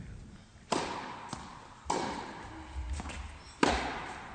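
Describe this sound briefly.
Tennis serve and rally.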